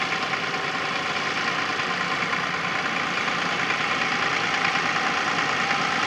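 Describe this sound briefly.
Fordson Dexta tractor's three-cylinder diesel engine running steadily under load while pulling a plough, growing gradually louder.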